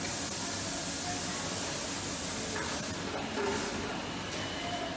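Compressed air hissing at an injection moulding machine with its pneumatic unloading robot: a steady blast that starts sharply and stops after about three seconds, followed by one loud clunk.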